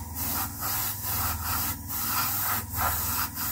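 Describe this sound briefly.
Airbrush spraying paint onto a plastic model.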